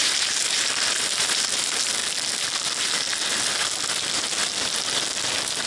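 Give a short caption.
Pork belly and enoki mushrooms sizzling on a hot griddle pan: a steady hiss of frying fat with fine crackling.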